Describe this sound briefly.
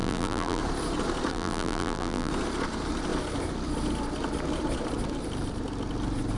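Bajaj Pulsar 150 motorcycle engine running under load on a rough uphill track.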